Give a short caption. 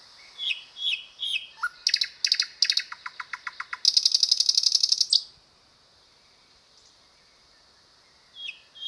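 A songbird singing two phrases of high chirps and rapid trills.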